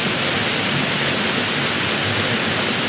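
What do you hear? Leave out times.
Small waterfall running steadily: an even, hissy rush of falling water with no breaks.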